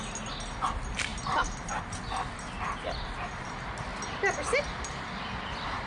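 Bluetick coonhound giving a string of short, high whining cries, with two louder ones near the end.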